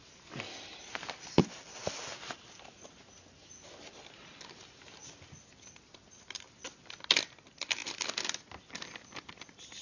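Thin plastic bags crinkling and crackling as hands open them and pull out bunches of live aquarium plants. The crackles come in irregular spells, loudest about one and a half seconds in and again in a busy run about three-quarters of the way through.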